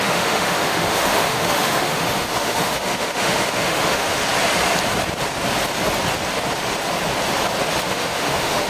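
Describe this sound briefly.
Hurricane-force wind and heavy rain, gusts buffeting the microphone in a steady rushing noise that shifts abruptly in loudness a few times.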